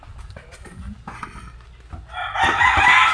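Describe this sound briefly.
A rooster crowing.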